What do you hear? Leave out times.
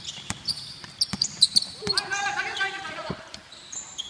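Basketball pickup game on a hardwood gym floor: the ball bouncing and thudding, with sneakers squeaking.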